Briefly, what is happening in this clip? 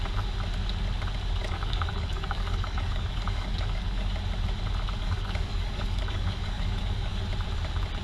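Jeep Wrangler driving at highway speed: a steady low rumble of engine, tyres and wind.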